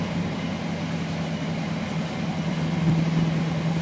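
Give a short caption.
2012 NABI 416.15 transit bus's Cummins ISL9 diesel engine running as the bus travels.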